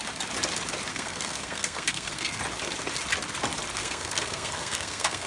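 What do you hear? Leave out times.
Hail pelting a wooden deck and lawn.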